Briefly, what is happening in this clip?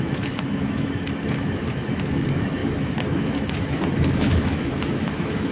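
Trolleybus interior while riding: a steady electric hum over road rumble, with scattered rattles and knocks from the body and fittings.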